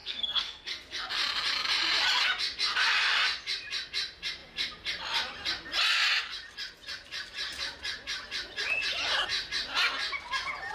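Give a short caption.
Macaw squawking: repeated loud, harsh calls at irregular intervals, with thin whistled notes that slide up and down between them.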